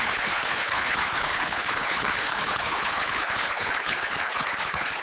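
An audience applauding steadily: many hands clapping together in a dense, continuous patter.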